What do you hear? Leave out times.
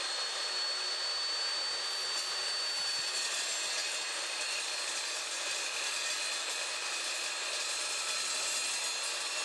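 Evolution S355CPSL metal-cutting chop saw spinning up with a rising whine and cutting through steel angle.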